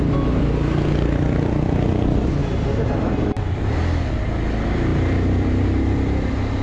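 Motorcycle engine running steadily while riding, mixed with wind and road noise on the camera microphone, with a brief break about three and a half seconds in.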